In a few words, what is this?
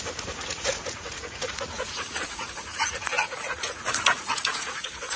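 dog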